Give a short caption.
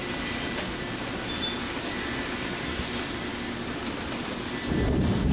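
Steady hiss of rain and wind.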